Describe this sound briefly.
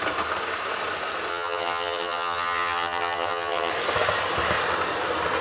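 OO gauge model train running along the track.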